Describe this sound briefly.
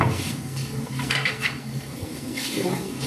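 Wooden spatula knocking and scraping in a large aluminium cooking pot over lightly sizzling food, a few separate knocks.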